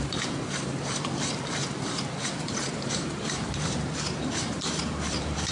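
Vintage Van Dial patent adjustable spanner worked by hand: its knurled adjusting screw is turned and the movable jaw slides in and out, giving a run of faint metallic clicks and scrapes, with a few sharper clicks near the end.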